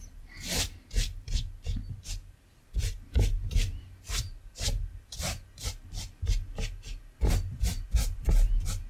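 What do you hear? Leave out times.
Fairly dry watercolour brush dragged across textured paper in short repeated strokes.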